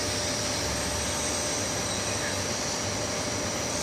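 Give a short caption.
CNC lathe running and turning metal: a loud, continuous machine noise with steady high whines, shifting several times as the tooling moves between cuts.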